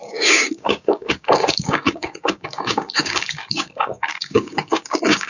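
Close-miked chewing of a mouthful of gan-jjajang, black-bean-sauce noodles with pork and onion: wet, with many small smacking clicks.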